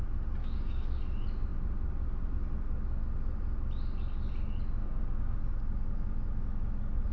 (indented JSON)
{
  "title": "Myoken-ji temple, Kyoto - near the daimon doors, bird",
  "date": "2014-10-31 12:07:00",
  "latitude": "35.03",
  "longitude": "135.75",
  "altitude": "66",
  "timezone": "Asia/Tokyo"
}